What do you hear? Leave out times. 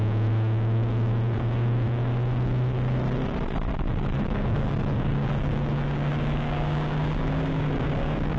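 Race car engine running hard at high revs, heard from inside the stripped cabin through a badly distorted, clipped onboard microphone.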